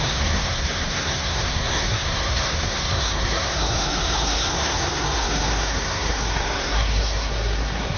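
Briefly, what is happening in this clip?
Large fountain's central jet and spray ring falling into the basin: a steady loud rush of splashing water over a low rumble.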